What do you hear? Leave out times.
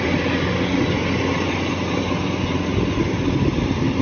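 Kubota DC-105X rice combine harvester's diesel engine and threshing gear running steadily under load as it cuts rice, a constant machine hum.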